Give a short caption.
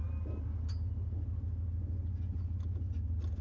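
Off-road vehicle's engine running at low speed while crawling over rock, a steady low rumble heard from inside the cab, with scattered knocks and rattles.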